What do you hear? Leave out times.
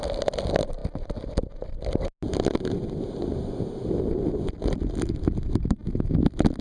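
Canyon waterfall pouring and splashing straight onto the camera and its microphone.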